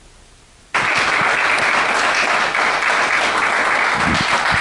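Congregation applauding, starting suddenly about half a second in, with a few low thumps near the end.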